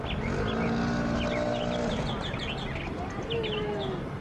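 Small birds chirping over and over in quick short notes, more densely in the second half. In the first two seconds a long steady held tone rises over them and is the loudest sound.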